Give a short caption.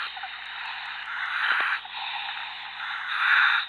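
A surface-supplied diver breathing through his helmet's demand regulator, heard over the diver-to-surface comms line.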